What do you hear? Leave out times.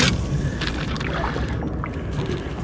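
Steady wind and water noise aboard a small boat at rest on the water.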